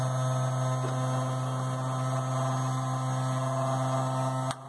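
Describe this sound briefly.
1975 Massey Ferguson 285's four-cylinder diesel engine running steadily after a start.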